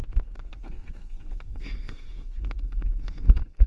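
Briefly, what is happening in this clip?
A runner's footsteps on grass and a dirt trail: an irregular string of thuds and knocks picked up by a body-worn action camera, over a steady low rumble on the microphone.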